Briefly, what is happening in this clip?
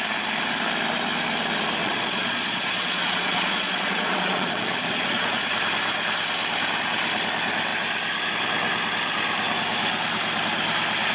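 Fairey Firefly's Rolls-Royce Griffon piston engine running steadily at low power as the aircraft taxis, its propeller turning.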